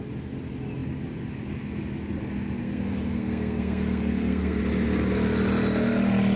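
A motor vehicle's engine running steadily, growing gradually louder and at its loudest a little before the end, as if the vehicle is drawing near.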